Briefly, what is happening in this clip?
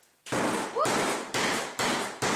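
A hammer striking the iPod's glass screen layer on a wooden workbench over and over: a few faint taps.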